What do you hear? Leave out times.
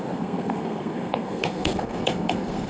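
Pen stylus clicking and tapping on a tablet screen while handwriting.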